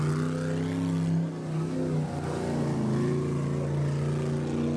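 Rock crawler's engine revving hard and steady as it spins doughnuts in deep mud, the revs dipping briefly about halfway through before picking back up.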